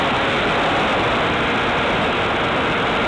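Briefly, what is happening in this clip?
Multiplex Xeno RC flying wing in flight, heard from its onboard camera: the electric motor and propeller with rushing air, a loud steady noise with a faint steady whine running through it.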